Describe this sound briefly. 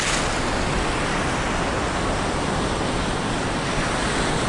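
Mediterranean surf heard from water level: a steady wash of small waves.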